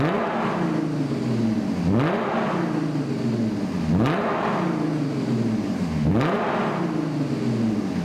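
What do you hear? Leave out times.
Audi A7 with a Fi Exhaust valved cat-back system and quad tips, revved repeatedly while standing still.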